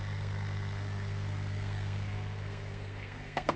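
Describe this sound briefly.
Hot air rework station running with a steady hum.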